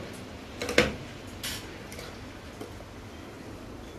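Small metal shaving-soap tins being handled, a few light clinks and knocks with the sharpest about a second in.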